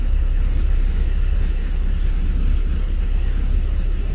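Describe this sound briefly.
Land Rover Discovery 2 Td5's five-cylinder turbo diesel heard from inside the cab, running steadily in gear on light throttle.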